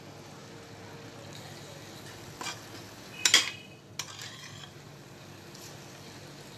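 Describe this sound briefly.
Metal ladle stirring boiled kidney beans into fried masala in a steel pressure cooker, over a faint sizzle. There are a few light clinks and scrapes against the pot.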